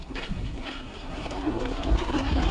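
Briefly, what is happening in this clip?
Mountain bike riding down a trail: tyres rolling and the bike rattling over rough ground, with a steady hum and wind rumbling on the microphone.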